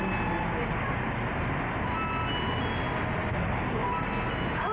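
Station platform ambience beside a stopped electric commuter train: a steady low rumble and hum, with people's voices just after the start and again near the end.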